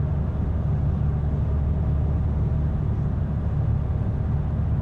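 Steady low rumble of a car's engine, tyres and road noise heard inside the cabin while cruising on a motorway.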